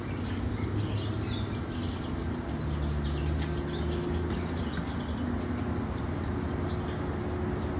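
Scattered short, high chirps and a few faint clicks, over a steady low rumble.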